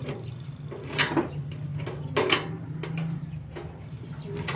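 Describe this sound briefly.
Irregular knocks and clatters, about half a dozen.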